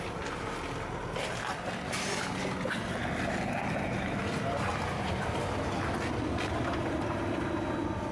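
Corrugated plastic wire loom being handled and pushed through a hole in a steel body panel: scattered clicks and rustles over a steady low hum.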